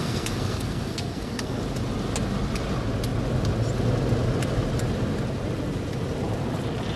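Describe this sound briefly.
Automatic car wash heard from inside the car: a steady low rumble with the hiss of water and soap spraying over the windshield and windows, and scattered sharp ticks against the glass.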